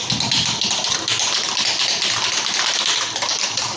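Aerosol can of penetrant-testing developer being shaken hard, its mixing ball rattling in quick sharp clicks, to stir the settled developer powder back into suspension before spraying.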